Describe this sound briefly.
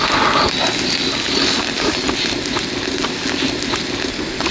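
Fried eggs and sausages sizzling in a frying pan.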